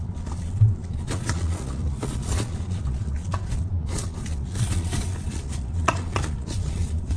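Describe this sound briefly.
Press-and-seal plastic wrap crinkling and crackling in short irregular bursts as it is pressed down and smoothed around the rim of a baking dish to make a tight seal.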